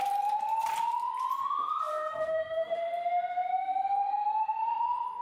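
EST Genesis fire alarm speaker strobes sounding the slow-whoop evacuation tone. One long rising sweep climbs until about one and a half seconds in and breaks off; a new sweep starts low a moment later and climbs until it cuts off at the end.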